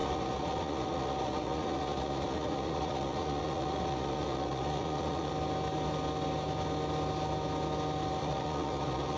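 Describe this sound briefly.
Two Siemens Siwamat washing machines, an IQ 716 and a 7163, running together with their drums turning.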